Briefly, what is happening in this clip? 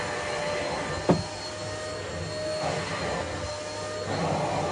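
A few small knocks.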